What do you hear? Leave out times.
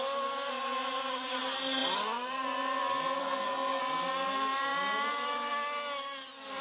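The 30.5cc two-stroke petrol engine of a 1/5th-scale radio-controlled desert trophy truck, revving up and easing off over and over as it laps and corners.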